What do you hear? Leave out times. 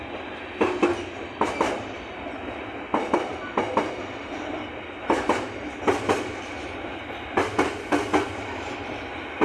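Container freight train's wagons rolling steadily past.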